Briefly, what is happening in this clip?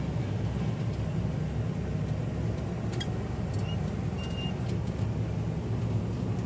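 Vervaet Beet Eater 617 six-row sugar beet harvester at work, a steady engine and machinery drone heard from inside a neighbouring cab.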